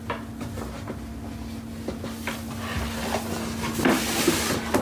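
Handling of a cardboard box full of plastic sample bags of dry cat food: scattered light clicks and rustles, then a sharper knock and about a second of crinkling plastic near the end.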